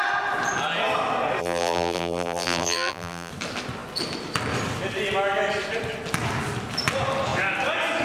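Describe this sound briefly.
Live basketball play in a large, echoing gym: the ball bouncing on the hardwood, brief high sneaker squeaks, and players' voices calling out on court.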